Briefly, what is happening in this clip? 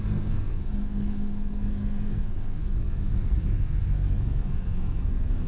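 Inside the cabin, a C7 Corvette Grand Sport's 6.2-litre V8 pulls along a wet track.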